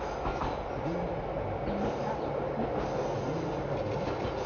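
Akechi Railway single-car diesel railcar approaching along the line: a steady running rumble with wheel-on-rail noise and a few sharp clicks.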